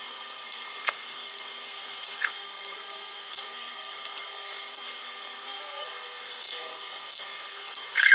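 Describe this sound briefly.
Soft taps and clicks of a silicone pastry brush dabbing egg wash onto balls of cookie dough on a baking tray.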